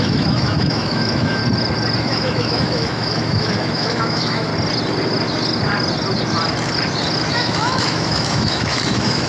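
Outdoor ambience: a steady high-pitched pulsing insect trill over a low background rumble, with a few short rising chirps in the second half.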